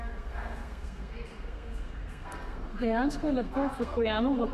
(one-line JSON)
{"title": "Secret listening to Eurydice, Celje, Slovenia - Public reading 7 in Likovni salon Celje", "date": "2012-12-20 19:20:00", "description": "time fragment from 46m13s till 51m15s of one hour performance Secret listening to Eurydice 7 and Public reading, on the occasion of exhibition opening of artist Andreja Džakušič", "latitude": "46.23", "longitude": "15.26", "altitude": "241", "timezone": "Europe/Ljubljana"}